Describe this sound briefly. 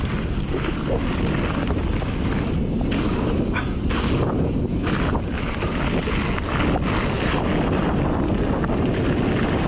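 Wind buffeting the microphone during a fast mountain bike descent, over the steady rumble of tyres rolling on a dirt trail, with occasional short knocks and rattles from the bike.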